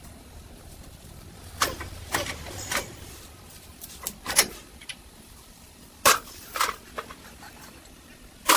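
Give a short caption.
About a dozen sharp, separate metal clanks and knocks as a truck wheel hub, its bearings and hand tools are handled on a steel tray and around the axle, over a low steady rumble.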